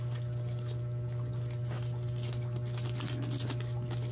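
Folded paper banknotes rustling and crinkling in the hands as they are unfolded and counted, with a few sharper crinkles past the middle. A steady low hum runs underneath.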